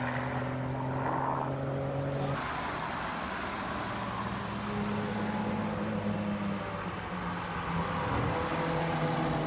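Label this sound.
car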